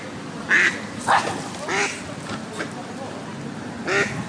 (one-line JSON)
{"title": "Oxford, Oxfordshire, Reino Unido - Upper Fisher Row", "date": "2014-08-14 13:00:00", "latitude": "51.75", "longitude": "-1.27", "altitude": "61", "timezone": "Europe/London"}